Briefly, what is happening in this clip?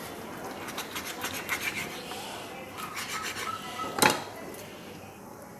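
Kitchen knife scraping and tapping against a stone cutting board while slicing a raw salmon fillet.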